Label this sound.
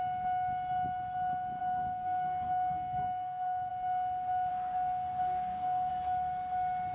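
level crossing bell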